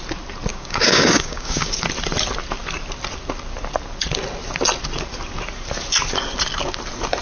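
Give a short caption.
Close-up sounds of a person biting and chewing spicy sauce-coated seafood: a steady run of small wet clicks.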